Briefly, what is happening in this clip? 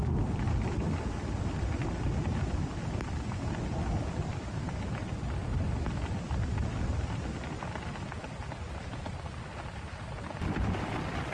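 Heavy rain falling steadily.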